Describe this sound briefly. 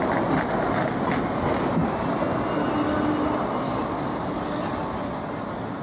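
A low-floor Škoda tram passes close by on street track, its wheels rumbling and clicking over the rails.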